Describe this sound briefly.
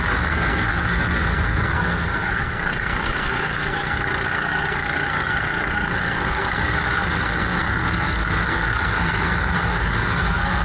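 Rental go-kart's small engine running steadily as the kart laps the track, heard close up from on board.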